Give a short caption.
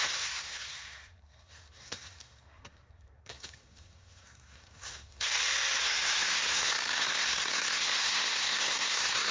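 Saker 20-volt cordless electric mini chainsaw cutting through a small tree trunk, running in several bursts with quiet pauses in between.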